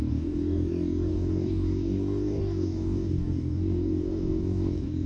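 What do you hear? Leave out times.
Off-road vehicle engine running along a dirt trail.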